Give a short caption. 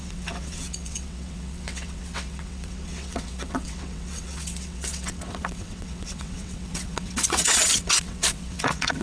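Small metal hand tools and a turned aluminium part clinking and clattering as they are handled and set down on a wooden workbench.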